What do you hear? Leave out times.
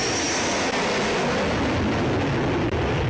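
Sukhoi Su-30MKI fighter's twin turbofan engines running at high power as it climbs away: a loud, steady, deep jet rumble.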